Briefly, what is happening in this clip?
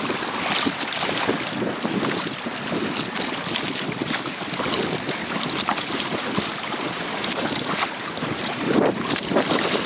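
Wind buffeting the microphone over water rushing and splashing along the hull of a Hobie Tandem Island sailing kayak under way. The noise is steady and rises and falls in uneven gusts.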